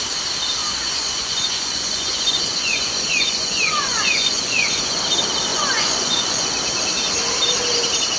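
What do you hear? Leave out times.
Tropical rainforest ambience: insects keep up a steady high-pitched buzz over a hiss of rain.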